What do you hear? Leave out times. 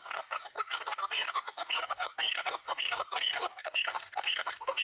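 Chukar partridges calling back and forth.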